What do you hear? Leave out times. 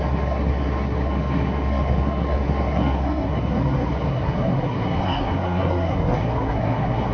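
Inside an articulated city bus under way: the diesel engine and drivetrain run with road and rattle noise.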